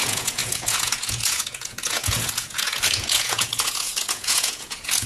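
Clear plastic protective film on a diamond painting canvas crinkling as a hand smooths it flat, a run of many small irregular crackles.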